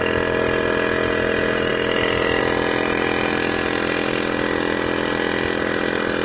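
Portable single-piston car tyre air compressor running steadily as it pumps air into a flat tyre.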